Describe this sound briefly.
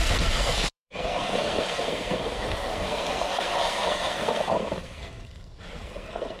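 Brushless RC car driven hard over loose volcanic ash and gravel.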